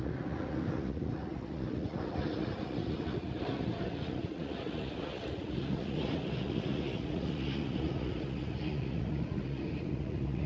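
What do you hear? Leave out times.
Steady low engine rumble.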